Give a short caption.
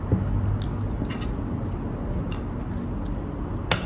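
Tableware being set down on a wooden table.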